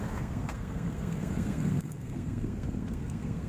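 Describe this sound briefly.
Steady low rumbling background noise, with a few faint clicks from handling the amplifier board and multimeter.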